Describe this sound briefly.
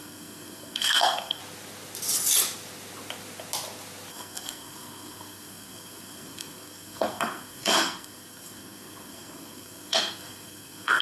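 Small walnut and boxwood boxes of a Mini Wandering Mummy magic prop being handled: scattered light wooden clicks and knocks as panels slide and lids and boxes are set down on a wooden bench.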